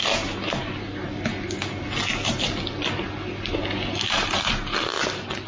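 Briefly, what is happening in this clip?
Brown packing tape being peeled and ripped off a plastic jar in several short tearing pulls, with crinkling of the loose tape.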